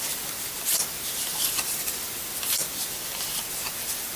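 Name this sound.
playing cards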